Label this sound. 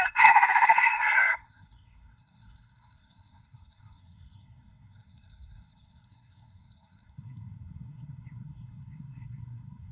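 rooster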